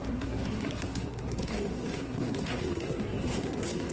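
Cardboard box and packing-tape wrapping being pried and pulled open by hand, a faint crackling and rustling with a sharp click about two seconds in and another near the end.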